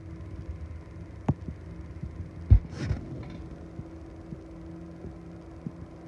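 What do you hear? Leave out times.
Handling noise from a handheld phone.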